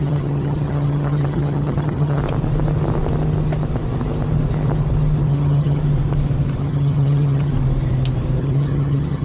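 Car driving: steady engine hum and road noise as heard from inside the cabin, with a few faint clicks.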